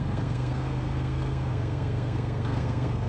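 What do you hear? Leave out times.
2001 Honda Recon 250 ATV's single-cylinder four-stroke engine running steadily under way on a rough dirt trail, with occasional clatter over the rocky ground.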